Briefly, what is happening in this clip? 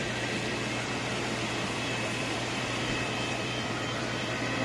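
London Fire Brigade fire engines running their pumps to feed the hoses.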